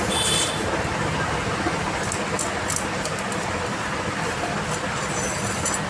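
A few light clicks and a short scrape from the metal shaft and inner rod of a laparoscopic vessel sealer as they are handled and taken apart, over a steady background hiss.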